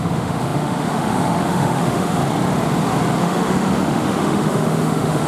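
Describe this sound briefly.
A crowd of motorcycles and motor scooters running and accelerating across a railway level crossing.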